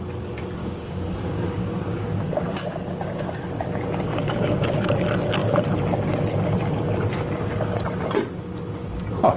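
Steady low hum of running machinery, with a few faint knocks and quiet background talk over it.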